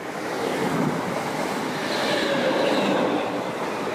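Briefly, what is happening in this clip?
Class 325 Royal Mail electric multiple unit approaching and running through the station at speed.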